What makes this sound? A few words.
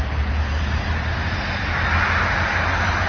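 road traffic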